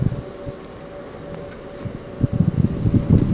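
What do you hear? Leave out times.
Strong, gusty wind blasting the microphone in surges.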